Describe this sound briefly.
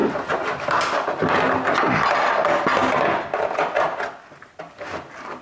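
Metal scraping and clinking as a steel tow-bar crossmember is shifted by hand and a bolt is worked against its painted threads.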